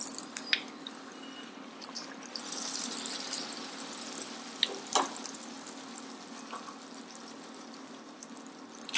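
A puri deep-frying in hot oil: a light sizzle with scattered crackles and pops from the bubbling oil, swelling for a couple of seconds about two and a half seconds in, as the puri is pressed and turned with a slotted spatula.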